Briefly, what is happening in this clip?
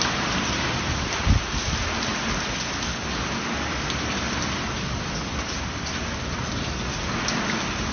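Heavy typhoon rain in strong wind.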